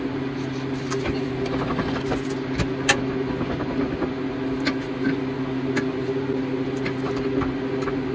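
Scattered light clicks and taps of a spoked bicycle wheel and its hub being handled and laid on a workbench, over a steady low hum.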